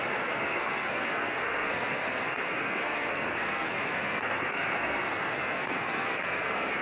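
Shortwave ham receiver in single-sideband mode putting out steady band noise, a hiss with a few faint static crackles, with no signal from the other station coming through: the band has faded out.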